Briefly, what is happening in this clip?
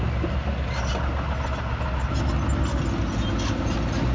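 Heavy diesel earthmoving machinery running under load.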